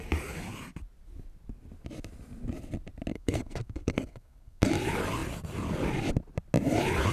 Sound effects > Objects / House appliances
Subject : A recording made for Friction series of dare, Dare2025-10 "Cardboard / Paper". Hardware : Zoom H5 XY. Flimsy recording setup on pillow or something. Weather : Processing : Trimmed in Audacity probably some slicing. Normalised.